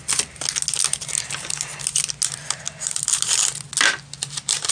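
A foil trading-card booster pack being crinkled and torn open by hand: a rapid run of sharp crackles, with the loudest rip about four seconds in.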